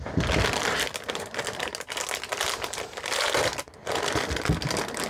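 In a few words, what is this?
plastic bag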